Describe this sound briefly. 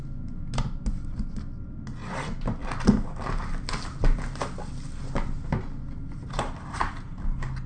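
Small cardboard boxes and trading cards being handled on a glass counter: irregular rustling and rubbing with scattered sharp taps and clicks, over a steady low hum.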